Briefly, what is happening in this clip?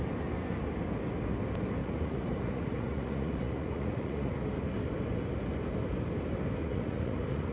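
Steady cabin noise inside an Airbus A321 airliner in flight: an even, low rushing of engines and airflow that holds at one level throughout.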